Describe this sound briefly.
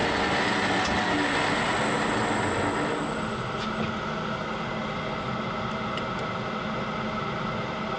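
Metal lathe running, turning brass bar stock in a four-jaw chuck, with the cutting tool taking slices off to bring a model steam-engine piston down to diameter.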